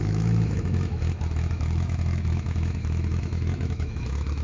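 Twin-turbo VW Gol drag car's engine idling, a steady low note that wavers slightly, with light clatter.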